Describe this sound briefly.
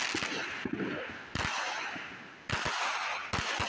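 Consumer fireworks cake firing shot after shot.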